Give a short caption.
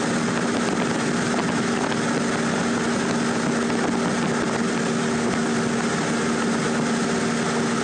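A Cessna 150's Continental O-200 four-cylinder engine and propeller droning steadily in flight, heard from inside the cockpit, with a constant hum and no change in power.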